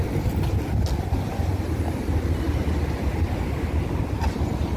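Steady road traffic noise from cars driving past, a low rumble without distinct events.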